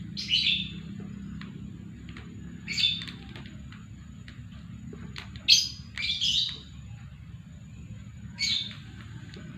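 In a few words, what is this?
lovebird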